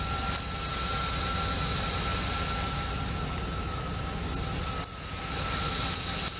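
Steady background noise with no speech: a constant low rumble and high hiss, with a faint unchanging whine beneath.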